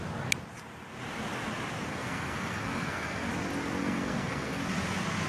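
City street traffic: a steady wash of car and motorbike engines and road noise, with a sharp click about half a second in followed by a brief dip before the traffic noise builds again.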